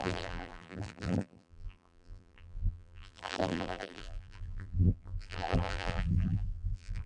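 Water splashing beside a kayak in three bursts of about a second each, spread a couple of seconds apart, over a low rumble.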